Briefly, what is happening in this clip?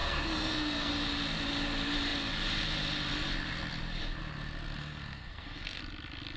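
Motocross bike engine revving hard, its pitch climbing and dropping again and again as the rider works the throttle and shifts gears, heard close up from the bike itself.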